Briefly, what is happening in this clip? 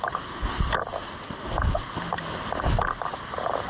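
Steady rain hiss with scattered small knocks and clicks, and a few low thumps.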